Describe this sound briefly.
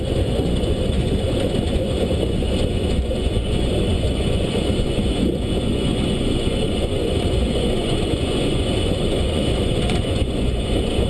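SZ class 33 2-10-0 steam locomotive running along the line: a loud, steady rumble from the engine and wheels, with wind on the microphone.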